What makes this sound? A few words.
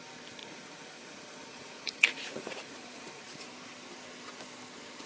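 plastic containers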